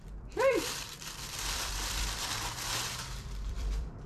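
Clear plastic bag crinkling as a camera lens is worked out of it: a steady rustle of about three seconds that starts just after a short spoken word.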